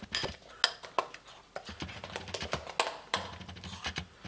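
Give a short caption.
Metal spoon stirring whey protein powder into Greek yogurt in a ceramic bowl, clinking and scraping against the bowl in quick, irregular strokes.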